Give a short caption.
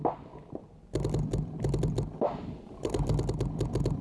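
Paintball marker fire in rapid strings of shots.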